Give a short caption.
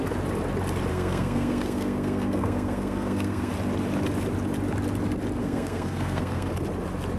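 Outboard motor of a coaching launch running steadily, with wind blowing on the microphone.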